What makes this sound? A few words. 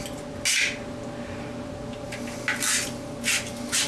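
pipe deburring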